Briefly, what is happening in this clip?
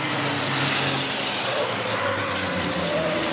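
A pack of racing trucks' turbodiesel engines running hard, revving up and down as they pass.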